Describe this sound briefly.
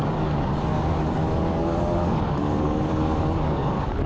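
Enduro motorcycle engine running hard under a rider, its revs rising and falling as it is ridden.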